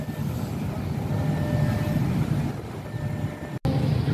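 KRL electric commuter train at the station platform: a steady low rumble with faint steady whining tones. The sound cuts out for an instant near the end, then the rumble resumes.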